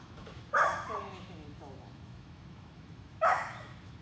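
A small Pomeranian barking: two short, sharp yaps, one about a second in and one near the end.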